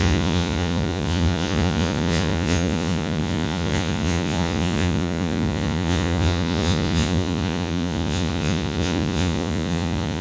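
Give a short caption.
Container wagons of a slow-moving freight train rolling past close by: a steady rumble of steel wheels on rail with a running clickety-clack of wheels over the rail joints.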